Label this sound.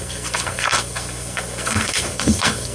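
clicks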